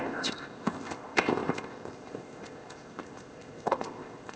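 Tennis rally on a hard court: a handful of sharp pops of the ball off racquet strings and the court, the loudest at the start and about one and a half seconds in, two more close together near the end.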